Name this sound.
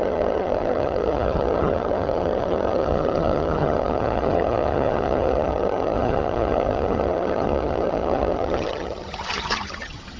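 creek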